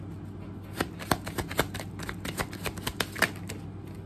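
Deck of tarot cards being shuffled by hand: a quick run of card flicks and riffles that starts about a second in and goes on until near the end.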